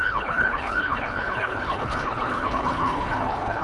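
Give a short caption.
Police car sirens in a pursuit.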